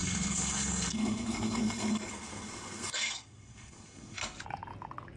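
Stainless-steel kitchenware clinking and knocking while tea is made: a spoon at a steel pan of heating water, then a cup and a steel saucer set down. A hiss fills the first second, there is a louder knock about three seconds in, and a sharp clink comes near four and a half seconds.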